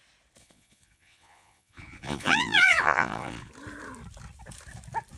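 A spotted hyena and a leopard squabbling over a kill: after a quiet start, a loud quavering cry about two seconds in, then a lower growling call and scuffling.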